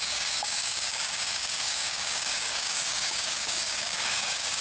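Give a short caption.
Bacon sizzling in hot oil in a frying pan, with scattered sharp pops.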